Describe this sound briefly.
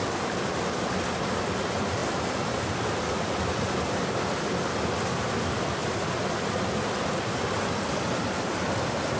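Mountain stream rushing over rocks in small cascades and rapids: a steady, unbroken rush of water.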